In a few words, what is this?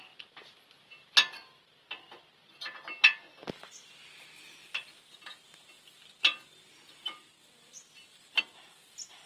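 brake caliper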